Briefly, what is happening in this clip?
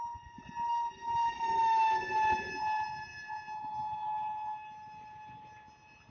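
Electric locomotive's horn sounding one long steady blast as the train passes at speed.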